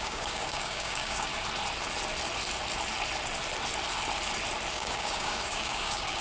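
Teriyaki marinade of soy sauce, vinegar and sake simmering around a chicken thigh in a frying pan: a steady, gentle bubbling with many small pops as the sauce reduces toward a glaze.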